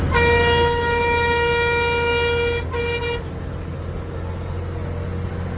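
Bus horn sounding one long blast of about two and a half seconds, then a short second blast, over the steady low hum of the moving bus's engine and road noise, heard from inside the cabin.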